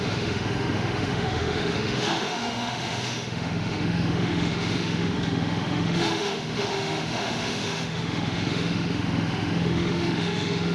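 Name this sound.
grass chopper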